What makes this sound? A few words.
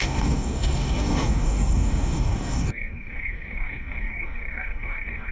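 frog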